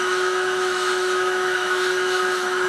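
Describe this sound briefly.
Handheld heat gun running steadily, blowing hot air onto a plastic car part: a constant motor whine over the rush of air.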